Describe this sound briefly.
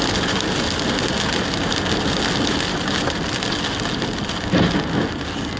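Steady hiss of rain and wet-road tyre noise heard inside a moving car.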